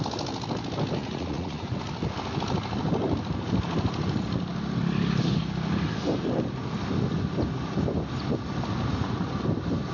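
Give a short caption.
Motorcycle riding over a rough, half-repaired gravel road: the engine runs steadily under a constant clatter of tyres and bodywork rattling over loose stones.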